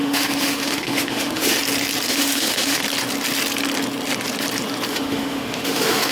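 Plastic poly mailer envelope crinkling and crackling as it is handled and slit open with a folding pocket knife, starting about half a second in, over a steady low hum.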